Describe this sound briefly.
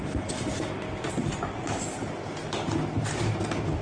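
Cardboard packaging being handled: scattered knocks, scrapes and rustles as box flaps and inserts are moved.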